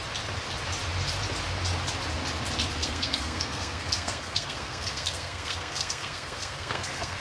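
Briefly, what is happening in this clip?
Steady rain, with many separate drops heard as sharp ticks over an even hiss.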